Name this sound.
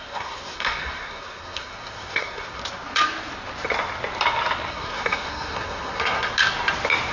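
clicks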